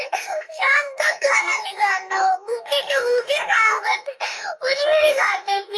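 A young girl crying as she talks, in a high-pitched, tearful voice with drawn-out phrases and short breaks between them.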